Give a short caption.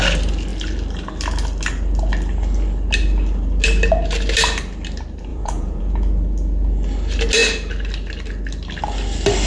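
A shaken cocktail strained from a stainless-steel shaker through a spring strainer: scattered metallic clinks and knocks of ice against the tin and strainer, over a faint trickle of the pour.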